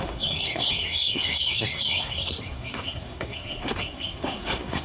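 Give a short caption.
Songbirds singing.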